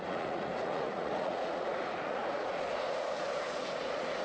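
Electric ice-racing car drifting through a snowy corner: a steady rush of motor and tyre noise as the tyres slide and scrabble on the packed snow.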